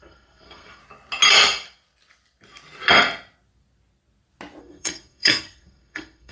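Metal cutlery clinking and clattering against the wire cutlery tray of a Whirlpool dishwasher as it is put in place. Two loud clatters come about one and a half and three seconds in, followed by a few sharper clicks and then a run of light clinks near the end.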